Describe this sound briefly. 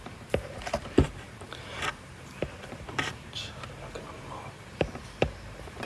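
A stylus tapping and writing on a tablet screen as digits of a sum are written out.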